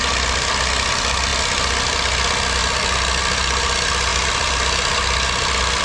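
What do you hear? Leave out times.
Vintage farm tractor's engine idling steadily with a deep low rumble.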